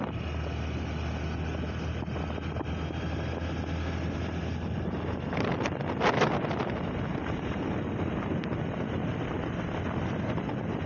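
A motor vehicle's engine running steadily while on the move, heavily mixed with wind buffeting the microphone. The wind rush swells briefly about five and a half to six and a half seconds in.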